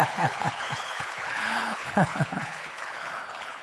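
A congregation applauding, with voices mixed in; the clapping dies away near the end.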